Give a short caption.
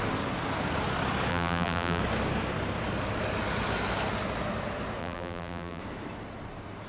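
Boeing 787-9 Dreamliner's jet engines running at low taxi thrust as it rolls by.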